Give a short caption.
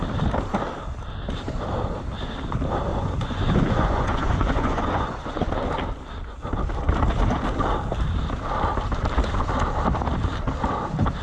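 Mountain bike descending a rough trail at speed: a continuous, uneven rush of tyre and bike rattle noise with wind buffeting the microphone.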